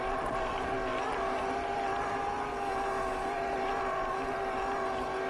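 Yamaha PW-SE mid-drive e-bike motor whining at a steady pitch under heavy load, pulling the bike slowly up a steep climb at 280% assist.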